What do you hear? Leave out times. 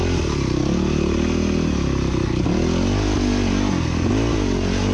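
A Yamaha enduro dirt bike's engine runs continuously as it is ridden slowly over rocky trail. Its pitch rises and falls as the throttle is worked.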